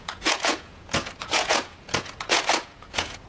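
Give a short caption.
Nerf Modulus Recon MK II spring-powered dart blaster being primed and fired over and over.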